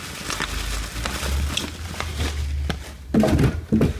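Plastic bubble wrap crinkling and rustling as it is handled and pulled open, with many small crackles. About three seconds in there is a louder stretch of rustling and handling as a paper sheet and metal hooks come out of the wrap.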